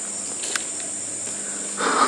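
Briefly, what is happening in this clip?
Steady high-pitched drone of rainforest insects.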